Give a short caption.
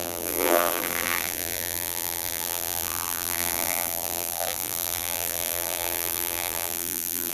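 Fine jet of water from a spray nozzle hissing steadily and splashing as it hits muddy plastic toy vehicles, the splashing rising and falling as the jet moves from toy to toy.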